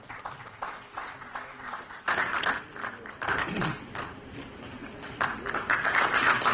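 Audience applauding in a large hall: scattered claps at first, growing fuller about two seconds in and strongest near the end.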